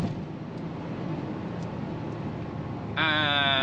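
In-cabin drone of an Audi RS7 C8's twin-turbo V8 with tyre and wind noise while the car slows down at high speed. Near the end a drawn-out voice enters, its pitch falling slightly.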